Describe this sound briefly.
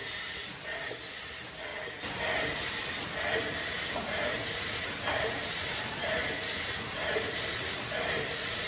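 Automatic cup screen printing machine running through its print cycle.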